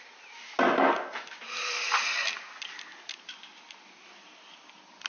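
Camera being handled and rubbed, with a short sharp sound about half a second in, a brief hiss just after, then a few faint scattered clicks.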